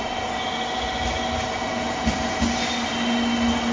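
JR West 700 Series 'Rail Star' shinkansen moving slowly through the station. Its electric drive gives a steady whine in several tones over a low rumble, with a few knocks from the wheels about two seconds in.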